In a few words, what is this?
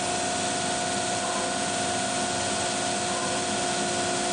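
CNC router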